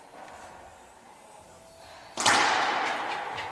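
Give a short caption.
A racquetball struck hard in an enclosed court.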